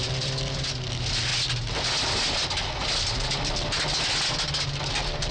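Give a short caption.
Rally car running hard on a gravel stage, heard from inside the cabin.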